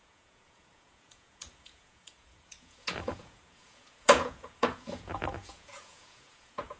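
Hands handling small robot parts and a metal hand tool on a wooden desk: scattered light clicks, then a cluster of sharper knocks and taps about halfway through as parts and the tool are set down and picked up.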